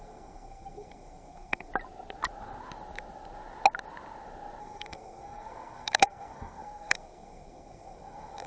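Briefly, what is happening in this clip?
River current heard through a camera held underwater: a muffled, steady rush with scattered sharp clicks and knocks.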